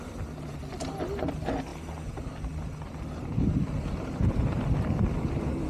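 Canyon Torque mountain bike descending a dirt trail: tyres on dirt and the bike rattling, louder from about three and a half seconds in and louder again near the end.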